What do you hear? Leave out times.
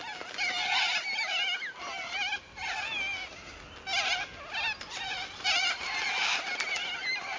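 A dense wildlife chorus, a cacophony of many animals calling at once.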